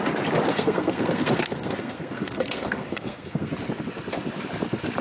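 Wind buffeting the microphone and water lapping against a small fishing boat's hull, with a few sharp clicks around the middle.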